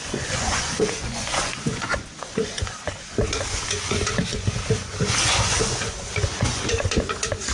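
Irregular clicks and knocks over a rustling, scuffing noise, busiest in the second half.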